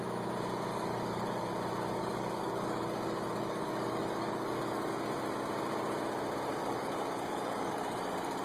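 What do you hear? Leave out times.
Onan 12.5 kW generator engine running steadily, a constant drone with no change in level.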